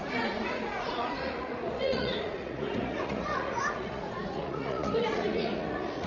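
Background chatter of visitors, with children's voices and shouts mixed in, echoing in an enclosed hall.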